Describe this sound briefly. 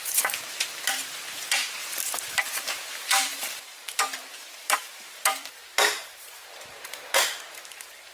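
Machete blade chopping into bamboo poles, trimming and pointing the ends of bamboo stakes.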